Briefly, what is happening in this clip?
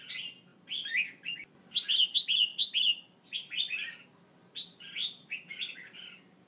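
Female red-whiskered bulbul calling in rapid clusters of short, bright chirps and chattering phrases, with a couple of brief lulls. These are the female calls that bird keepers play to excite male bulbuls into singing.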